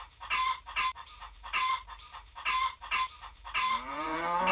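Hens clucking: about six short clucks, then a longer call rising in pitch near the end.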